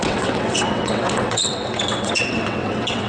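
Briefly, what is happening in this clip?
Table tennis rally: a series of short, sharp pocks as the plastic ball is struck by rubber-faced bats and bounces on the table.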